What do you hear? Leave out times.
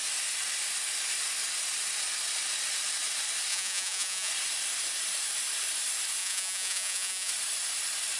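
Plasma torch of a home-made CNC plasma cutter cutting, giving a loud, even hiss that holds steady throughout.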